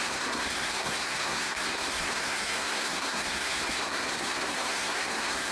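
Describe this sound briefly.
Several hanging strings of Chinese firecrackers going off at once in a loud, dense, unbroken rattle of bangs.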